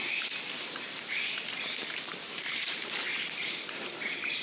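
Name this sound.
footsteps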